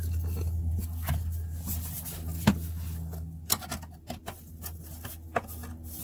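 Scattered small clicks and taps of plastic quarter-turn retaining clips being pushed into an under-engine cover panel and rotated to lock, over a steady low hum.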